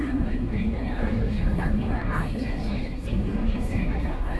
Minquan West Road Station - at the platform
Waiting for the train arrived at the platform, Binaural recordings, Sony PCM D50 + Soundman OKM II